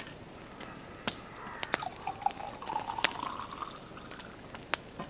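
Liquid poured from a small kettle into a steel cup, the pitch rising as the cup fills. A campfire crackles throughout with sharp pops, and the fire grows louder near the end.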